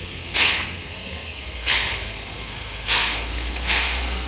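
Steam locomotive C11 325 standing in steam, letting out four short hissing puffs of steam about a second apart: the beat of its steam-driven air pump, over a steady low rumble.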